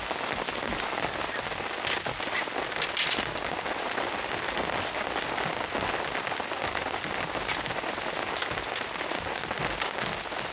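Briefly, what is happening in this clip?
Steady rain falling.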